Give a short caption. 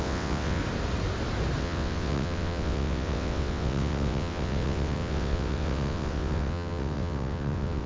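Steady rush of fast-flowing water, a loud even roar like a mountain stream or waterfall close by, with no change in level.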